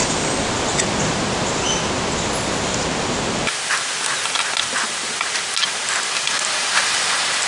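Pliers working the bent-over tabs of a small sheet-metal engine valve cover: after a faint steady hiss, a string of sharp metal clicks and ticks sets in about three and a half seconds in, the loudest two about four and a half and five and a half seconds in.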